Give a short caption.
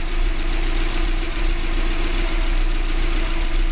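A freshly rebuilt 2005 Subaru Legacy GT's 2.5-litre turbocharged flat-four idling steadily with its hood open.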